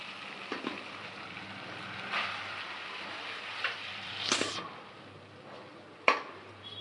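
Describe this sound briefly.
A metal slotted spoon stirring cooked rice in an aluminium pot, with scattered knocks of the spoon against the pot.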